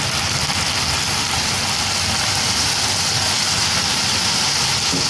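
Green beans and sliced pork sizzling steadily in a hot frying pan.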